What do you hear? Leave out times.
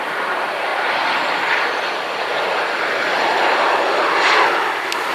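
Boeing 737-800 jet airliner on final approach passing overhead with its CFM56 engines at approach power.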